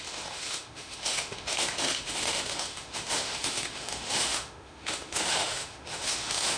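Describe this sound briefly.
Thin plastic food wrappers crinkling and rustling as burgers are unwrapped by hand, in irregular bursts with a few short pauses.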